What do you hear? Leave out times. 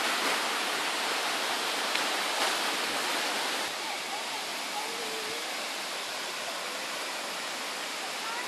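Water of a tiered limestone waterfall rushing over its ledges in a steady roar of noise.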